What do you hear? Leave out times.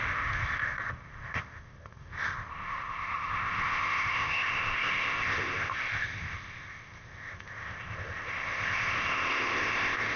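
Wind rushing over the camera microphone of a paraglider flying fast and low.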